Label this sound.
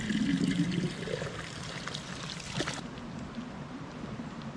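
liquid pouring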